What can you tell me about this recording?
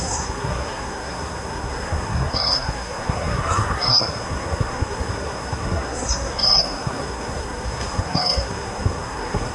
Soundscapes > Nature
Urban Ambience Recording in collab with Narcís Monturiol Institute, Barcelona, March 2025. Using a Zoom H-1 Recorder.
Tudo, Bird